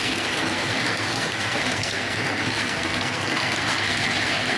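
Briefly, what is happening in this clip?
H0-scale model freight train, pulled by two ÖBB electric locomotives, running along the layout track.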